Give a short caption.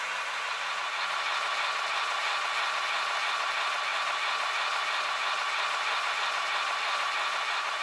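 H0 model of an SNCF 241 A steam locomotive running fast in place on rollers, a steady loud whirring rattle from its drive and spinning wheels.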